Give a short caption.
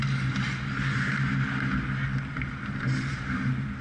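Ice hockey play on an indoor rink: skates scraping the ice and a few sharp stick-and-puck clacks over a steady low hum.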